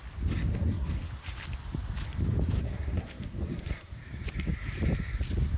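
Footsteps on grassy ground, about two a second, over a low wind rumble on the microphone.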